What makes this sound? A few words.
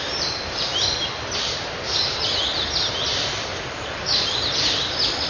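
gunshot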